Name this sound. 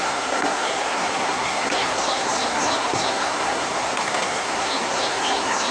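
bird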